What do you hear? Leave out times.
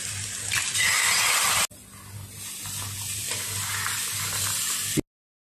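Food frying in oil in an aluminium pot: a steady sizzle with a few sharp clicks of a steel spoon as a ground coconut and spice mixture is added.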